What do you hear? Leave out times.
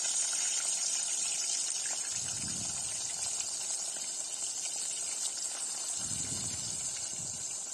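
Whole mrigal fish sizzling as they fry in hot mustard oil in an aluminium kadhai: a steady hiss with fine crackling.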